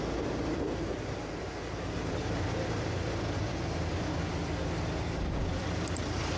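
Fire engines' diesel engines running at the scene: a steady low hum under a broad, constant rushing noise.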